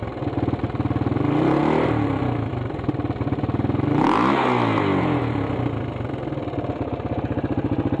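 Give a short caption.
1989 Suzuki LT250S Quadsport's single-cylinder four-stroke engine, bored .040 inch over and breathing through a 2007 Yamaha YZ450F muffler, idling steadily.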